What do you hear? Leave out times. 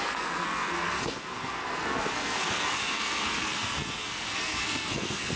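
Road traffic on a wet road: single-decker buses and cars passing.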